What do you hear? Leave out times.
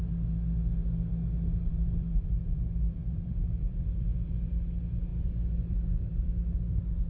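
Renault Clio driving along a country road, heard from inside the cabin.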